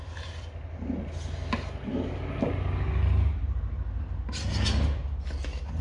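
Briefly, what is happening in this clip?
A metal spoon scraping thick fruit cake batter around a stainless steel pot, with irregular scrapes and a few sharp clinks, over a steady low hum.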